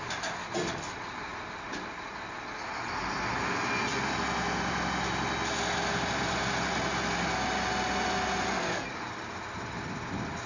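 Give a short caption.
Diesel engine of an XJ968-23 block handler running.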